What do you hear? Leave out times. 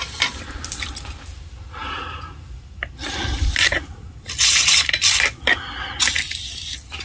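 WD-40 aerosol can spraying penetrating lubricant through its straw onto exhaust bolts, hissing in a few short bursts.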